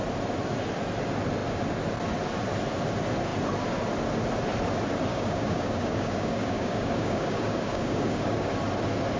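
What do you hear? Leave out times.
Steady rushing noise of water in an indoor swimming pool, echoing in the hall.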